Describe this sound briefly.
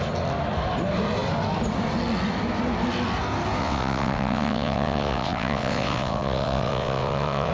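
Drift cars sliding through a corner: engines revving, their pitch rising and falling repeatedly, over continuous tyre skid and squeal.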